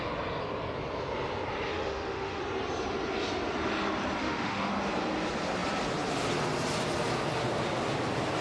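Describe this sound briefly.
Jet airliner on landing approach passing low overhead.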